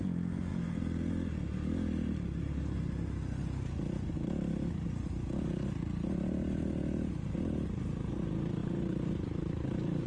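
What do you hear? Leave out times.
Dirt bike engine running steadily on a woods trail ride.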